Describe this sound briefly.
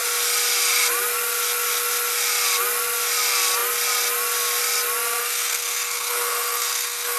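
Belt grinder running steadily while a forged steel knife blank is ground against the belt in repeated passes. A gritty grinding hiss comes and goes with each pass, and the motor's whine dips in pitch briefly each time the steel bears on the belt.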